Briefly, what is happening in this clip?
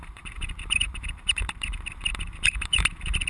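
Constant rattling and knocking of a camera on a cyclocross bike jolting over bumpy grass and dirt, with wind rushing past.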